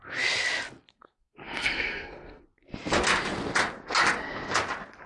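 Two short breathy exhalations, then a series of light clicks and scrapes of hands and screws working against the dryer's sheet-metal cabinet.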